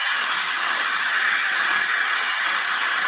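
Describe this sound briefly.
Jeweller's gas torch flame hissing steadily while it heats a platinum ring for soldering.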